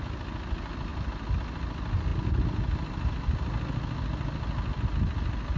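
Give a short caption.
Distant firefighting helicopter in flight.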